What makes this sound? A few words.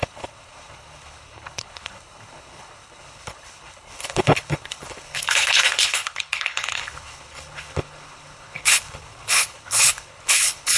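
spray can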